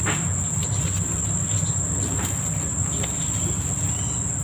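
A steady, high-pitched insect trill runs without a break over a low rumble, with a few faint rustles as the camera brushes through the foliage.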